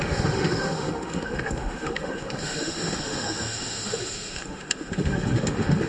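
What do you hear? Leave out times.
Scuba diver's regulator breathing underwater.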